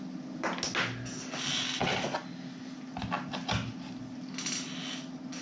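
Small metal screwdriver bits and sockets clicking and rattling in a moulded plastic carrying case as they are handled, with a few sharp clicks and short scraping or rustling stretches. A steady low hum runs underneath.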